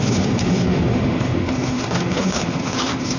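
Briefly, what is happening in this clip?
Brazilian real banknotes rustling and crinkling faintly as they are handled and sorted by hand, in small irregular crackles.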